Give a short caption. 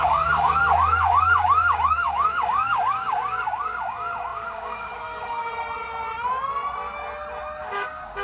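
Fire engine sirens: a rising wail.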